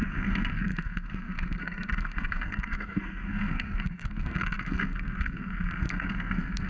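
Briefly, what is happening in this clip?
Mountain bike riding fast down a dirt forest trail: a continuous rumble of tyres on dirt and wind on the microphone, with many small clicks and rattles from the bike over rough ground.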